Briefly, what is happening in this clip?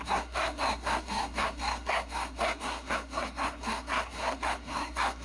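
Eastern hemlock bow drill being bowed hard and fast.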